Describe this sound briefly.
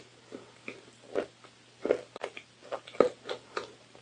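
Close-up crunching and chewing of a hard, chalky block.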